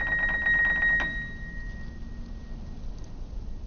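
A bell-like tone rung rapidly for about a second, its ring then dying away over the next second or so, over a steady low rumble.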